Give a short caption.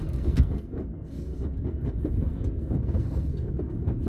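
Truck engine droning steadily inside the cab as it crawls along a rough dirt road, with frequent sharp rattles and knocks from the bouncing cab.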